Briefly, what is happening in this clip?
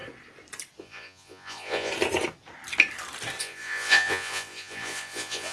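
Mealtime sounds at the table.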